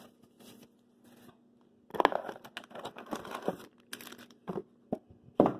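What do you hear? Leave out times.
Sealed trading card packs in foil and wax-paper wrappers crinkling and rustling as they are handled and lifted out of a cardboard box.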